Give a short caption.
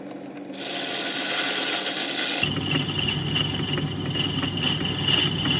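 Myford ML7 lathe running, its cutting tool turning down a phosphor bronze bar, with a low hum and a steady high-pitched whine.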